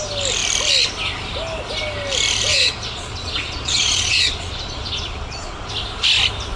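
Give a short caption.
Wild birds singing: many quick high chirps and trills overlapping.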